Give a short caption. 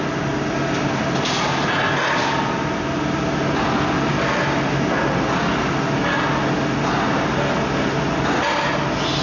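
Maru Kikai 300-ton, 4 m press brake running as it bends heavy steel plate: a steady machine hum with scattered clanks of the plate against the tooling and bed.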